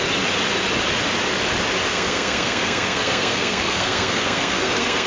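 Steady, even background hiss that does not change and holds no distinct events.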